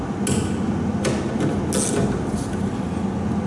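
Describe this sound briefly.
1/4-inch Wera Zyklop fine-tooth ratchet with a hex bit, its pawl clicking in short zips on each back-swing as the parking brake actuator's bolts are run into the caliper.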